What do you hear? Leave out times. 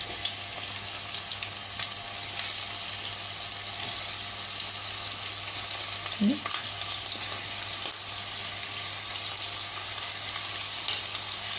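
Cornstarch-coated pork pieces sizzling steadily as they fry in hot vegetable oil in a frying pan.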